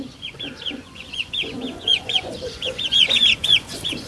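Young chickens peeping: a quick run of short, high cheeps, several a second, with faint low clucking underneath.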